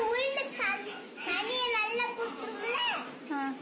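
A young boy speaking in Tamil in a high child's voice, his pitch rising and falling as he talks.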